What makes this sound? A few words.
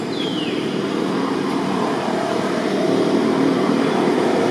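vehicle engine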